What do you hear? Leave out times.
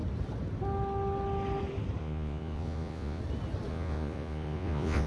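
Surf and wind washing against a rock jetty.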